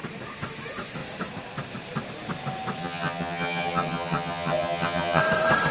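Miniature LMS Royal Scot steam locomotive chuffing steadily over a hiss of steam, with regular clicks from the rails, growing louder as it approaches.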